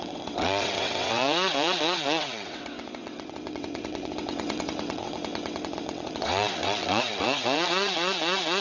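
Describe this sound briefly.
Husqvarna 550 XPG two-stroke chainsaw cutting through a tree trunk.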